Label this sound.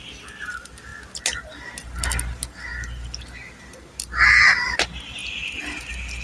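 crow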